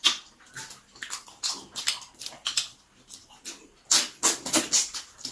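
Close-miked eating sounds: irregular wet clicks and smacks of chewing, with a denser run of them about three and a half seconds in.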